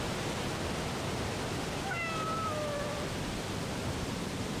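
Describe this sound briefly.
Steady hiss of heavy rain.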